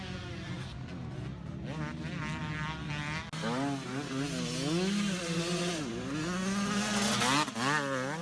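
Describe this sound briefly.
Motocross bike engines revving on the track, the pitch repeatedly rising and falling as the riders work the throttle and shift gears.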